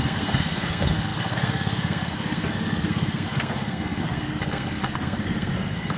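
A steady low mechanical drone with a fast, even pulsing, and one sharp click near the end.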